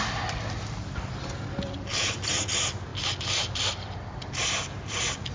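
Aerosol can of penetrating spray hissing in about six short squirts, starting about two seconds in, sprayed through its straw onto a tight brake caliper bolt.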